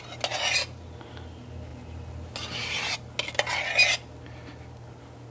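Stainless steel milk pitcher scraping and clinking as thick milk froth is worked out of it onto a glass mug. There are three short scraping bursts, about a half, two and a half and three and a half seconds in, with a few light clicks.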